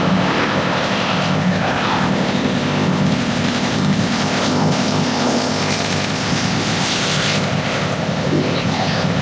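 A pack of hobby stock race cars running laps on a dirt oval: a loud, steady engine drone that wavers in pitch as the cars go around.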